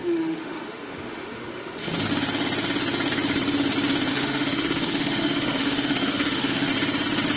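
Jack F4 industrial lockstitch sewing machine starting up about two seconds in and running steadily, stitching through cotton cloth at speed setting 10.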